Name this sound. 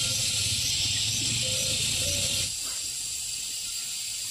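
hiss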